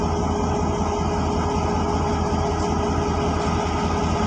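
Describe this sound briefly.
GMCU-15 diesel-electric locomotive's engine idling steadily, with a constant low, fast throb and a steady whine over it.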